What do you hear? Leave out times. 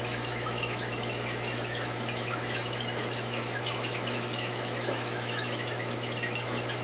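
Saltwater aquarium's water circulation: steady trickling and dripping of moving water over a constant low hum from the tank's running equipment.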